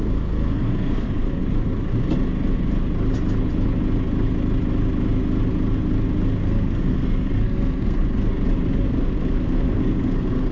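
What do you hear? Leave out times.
John Deere 2755 tractor's diesel engine running steadily, heard from inside the cab, with a few light clicks.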